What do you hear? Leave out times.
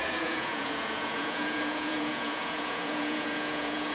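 CCC front-loader garbage truck running.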